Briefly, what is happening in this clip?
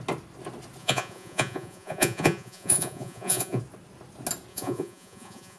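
Irregular metal clicks and clinks of hand tools working the nuts onto the copper terminal studs of a golf cart's forward/reverse switch.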